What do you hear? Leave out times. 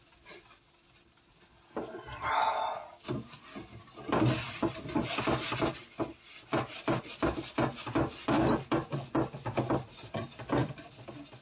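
A soap-filled scouring sponge scrubbed back and forth over the wires of a metal oven rack, rasping in bursts of quick strokes with short pauses.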